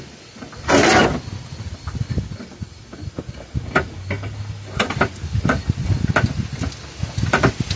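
Metal clanks and knocks of a Ford 302 V8 being worked loose in a truck's engine bay while it is jacked up on an engine hoist: a loud clatter about half a second in, then a run of short knocks and clicks.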